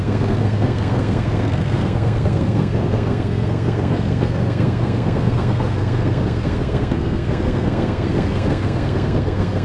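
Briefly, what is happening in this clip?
Harley-Davidson Road Glide's V-twin engine running steadily at cruising speed, with wind rushing over the microphone.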